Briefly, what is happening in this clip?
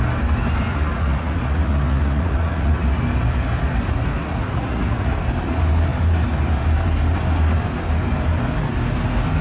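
Steady low engine drone of boat traffic on a wide river, under a faint even hiss.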